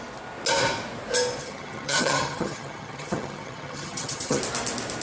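Chef's knife knocking on a plastic cutting board as garlic cloves are sliced: a handful of irregular knocks, two of them louder with a short ring like kitchenware clinking.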